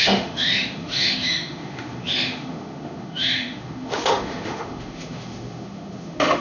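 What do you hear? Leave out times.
Scissors snipping through wet balloon rubber and liquid squelching as a liquid-filled balloon is cut open and squeezed out over a plastic bowl, in short squeaky bursts.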